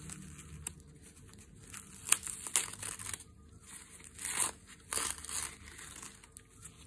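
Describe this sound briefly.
Paper packing rustling and crinkling as gloved hands handle paper towel and crumpled newspaper in a cardboard box, irregular, with a few sharper crackles.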